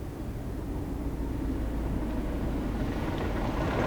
Berlin: Vermessungspunkt Friedelstraße / Maybachufer - Klangvermessung Kreuzkölln ::: 16.12.2010 ::: 01:27
Berlin, Germany, 16 December 2010